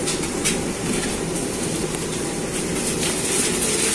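Suburban electric train running, heard from on board: a steady low rumble with scattered clicks from the wheels on the track.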